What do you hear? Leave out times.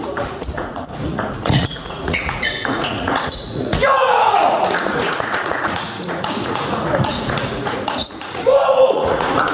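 Table tennis rally in a sports hall: the celluloid-type ball clicks rapidly off bats and table, with shoes squeaking on the hall floor.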